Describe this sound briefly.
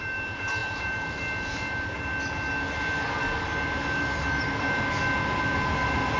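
Level-crossing warning bell ringing on without a break while a VIA Rail train led by two GE P42DC diesel locomotives approaches.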